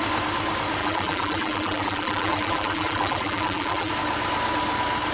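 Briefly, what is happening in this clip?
Two-cylinder air-cooled diesel of a T-25 Vladimirets tractor running steadily as the tractor drives off.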